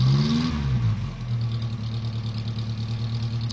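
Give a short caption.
1959 Lancia Appia Vignale convertible's narrow-angle V4 engine idling, heard at the exhaust tailpipe.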